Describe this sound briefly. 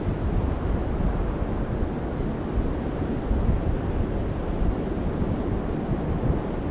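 Gulf of Mexico surf breaking and washing up the sand in a steady wash, with wind rumbling on the microphone.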